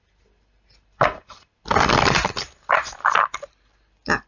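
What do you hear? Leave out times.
A deck of tarot cards being shuffled by hand: short rustling bursts of cards sliding and slapping together.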